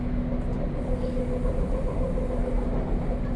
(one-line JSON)
{"title": "Taipei, Taiwan - Take the MRT", "date": "2012-12-05 20:59:00", "latitude": "25.10", "longitude": "121.52", "altitude": "8", "timezone": "Asia/Taipei"}